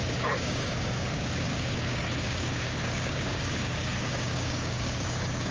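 Maize thresher running steadily: a dense, even machine noise with a low hum, while shelled kernels stream from its outlet into a jute sack.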